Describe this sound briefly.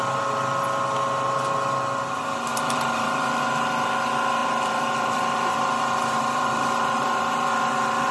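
Open two-roll rubber mixing mill running, a steady machine drone of motor and gearing with several held tones and a few faint ticks.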